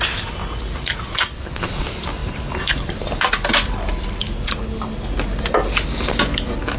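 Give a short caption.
Close-up eating sounds: chewing and crunching of fried prawns and fish eaten by hand, with irregular sharp crackles as the prawn shells are broken and pulled apart.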